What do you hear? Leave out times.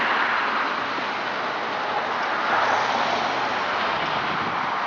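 Pickup truck pulling away and driving off: a steady rushing noise of engine and tyres that swells and eases slowly.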